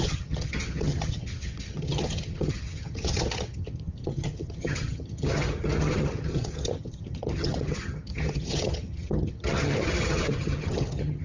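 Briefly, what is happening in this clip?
Sulcata tortoise eating, with irregular crunching and tearing bites and sharp little clicks.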